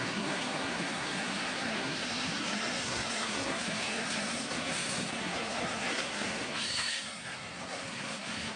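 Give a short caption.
Freight train of covered hopper cars rolling past close by: a steady rolling clatter of steel wheels on the rails, with a couple of brief high wheel squeals.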